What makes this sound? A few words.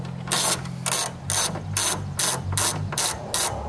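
socket ratchet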